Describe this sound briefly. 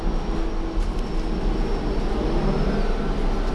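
Gillig Advantage transit bus heard from inside the passenger cabin while under way: a constant low road and engine rumble.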